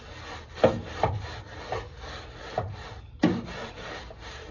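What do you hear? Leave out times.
A stiff brush scrubbing grease and grime off a car's underbody in quick back-and-forth strokes, with scattered louder scrapes.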